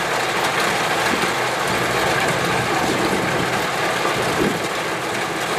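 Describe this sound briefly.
Kubota DC-105X rice combine harvester running steadily as it cuts ripe rice, its diesel engine and threshing machinery making a loud, even mechanical noise.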